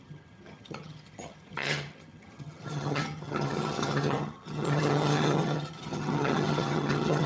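Hand work on a restored butter churn's metal stand and crank assembly: a sharp click about one and a half seconds in, then a run of rapid mechanical clicking and whirring that grows steady over the last few seconds.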